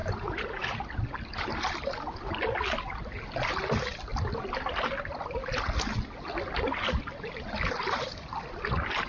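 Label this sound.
kayak paddle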